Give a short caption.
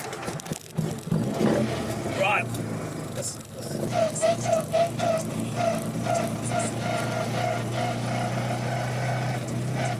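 Classic Mini's A-series four-cylinder engine running steadily under way, heard from inside the cabin.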